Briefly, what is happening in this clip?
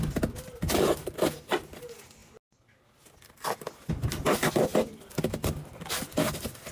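Cardboard detergent box being handled and opened, with scattered knocks and rustles.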